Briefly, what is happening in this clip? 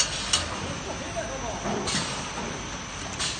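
Paper muffin cup forming machine running.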